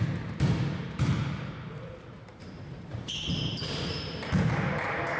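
A basketball being dribbled on a hard court, three sharp bounces about 0.6 s apart near the start. Short high squeaks come in the middle, and a rush of noise comes near the end.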